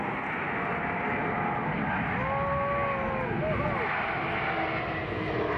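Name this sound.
jet aircraft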